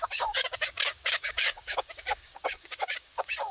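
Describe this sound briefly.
Chukar partridges calling.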